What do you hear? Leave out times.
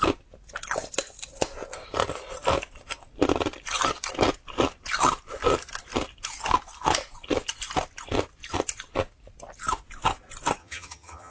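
Thin-walled clear ice cubes being bitten and chewed: a rapid, almost continuous run of sharp cracking and crunching, with a few short pauses.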